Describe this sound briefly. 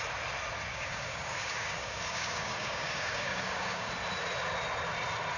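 Boeing 737-700's CFM56 jet engines running as the airliner touches down and rolls out on a rain-soaked runway, with water spray from the wheels; the engine noise grows steadily louder.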